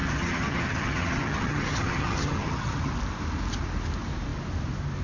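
Steady low outdoor rumble and hiss, with a few faint clicks about one and a half and three and a half seconds in.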